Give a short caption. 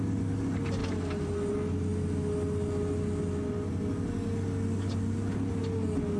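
Cat 330 excavator's diesel engine and hydraulics running steadily under digging work, heard from inside the cab. A low hum sits under a steady whine that dips slightly in pitch a couple of times.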